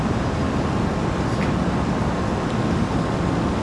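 Steady room noise of an air-conditioned auditorium: an even, low rumble with no other event standing out.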